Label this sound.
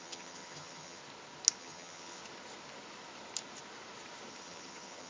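tweezers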